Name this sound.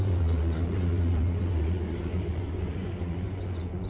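vehicle engine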